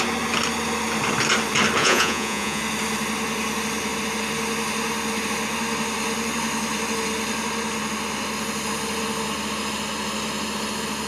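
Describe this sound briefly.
Hyundai 210 crawler excavator's diesel engine running at a steady hum while it digs and swings.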